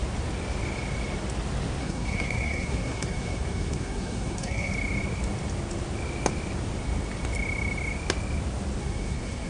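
Crickets trilling in short high-pitched bursts about once a second, with a few sharp crackling pops from a campfire, two louder ones in the second half, over a low steady rumble.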